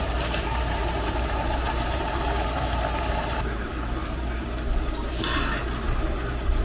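Pot of instant ramen boiling on the stove: a steady bubbling hiss with a low hum under it. A brief louder rustle comes about five seconds in.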